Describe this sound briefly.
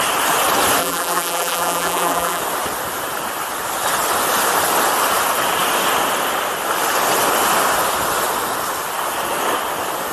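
Small Gulf of Mexico waves breaking and washing up a sandy beach at the water's edge.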